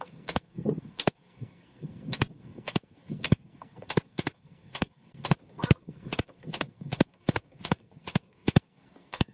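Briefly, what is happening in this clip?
Pneumatic brad nailer firing nails into pallet-wood boards: sharp snaps, dozens of them in quick irregular runs.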